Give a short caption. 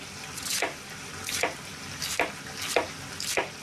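Kitchen knife shredding a head of cabbage on a plastic cutting board.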